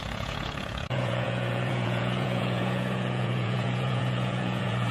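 Tractor engine running steadily with a low, even drone. About half a second in it cuts abruptly from a rougher rumble to a steadier, deeper hum.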